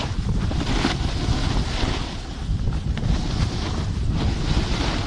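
Wind buffeting the microphone of a camera moving downhill with a snowboarder, a heavy gusting rumble that is loudest near the end. Over it, the snowboard's edges scrape across packed snow in swelling hisses as the rider turns.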